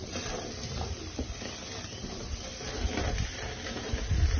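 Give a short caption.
Meat steaks and sliced vegetables sizzling on a hot gas grill: a steady hiss dotted with sharp crackles and the clicks of metal tongs turning the food.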